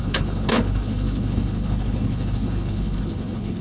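1974 International Scout Terra's engine idling steadily, just revived after sitting for a long time. Two sharp knocks come near the start, about half a second apart, the second louder.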